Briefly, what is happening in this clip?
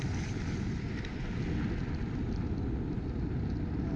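Wind buffeting the microphone over a steady rumble of wheels rolling fast on asphalt, swelling and easing a few times.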